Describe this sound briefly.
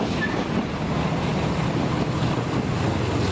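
Two trains passing close below at once: a Class 47 diesel locomotive with its Sulzer engine running as it hauls a rake of coaches, and a loaded coal train on the other line, its wagon wheels clattering over the rail joints.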